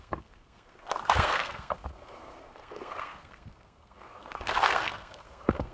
promenade au fil de l'eau, Brison-Saint-Innocent, France - Vaguelettes
Au bord de l'eau, près d'un morceau de bois flotté mis en mouvement par la force des vagues.
Auvergne-Rhône-Alpes, France métropolitaine, France, 6 September 2022